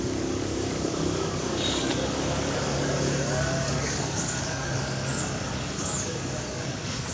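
Steady low engine hum, like a vehicle running nearby, with a few short high chirps in the second half.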